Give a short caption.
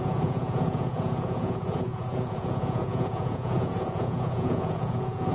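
Running noise inside a moving locomotive's cab, a steady rumble and rattle.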